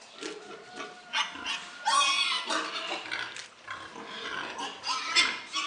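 Large white pig squealing and grunting in loud, harsh bursts, the loudest starting about two seconds in and again near the end.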